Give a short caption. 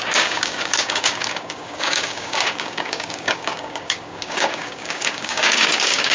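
Brown masking paper and tape being peeled off a freshly spray-painted checkerboard.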